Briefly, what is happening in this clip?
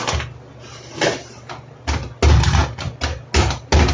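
Kitchen knife cutting and prying at an opened durian's spiky husk.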